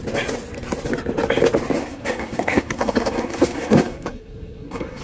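A cardboard gift box being opened and handled, with scattered rustling and light tapping as little stars spill out and patter onto the floor; a sharp click about four seconds in.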